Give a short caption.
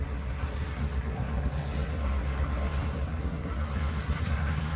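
Diesel freight locomotives working a train, a heavy low engine rumble with a whine that slowly rises and falls in pitch.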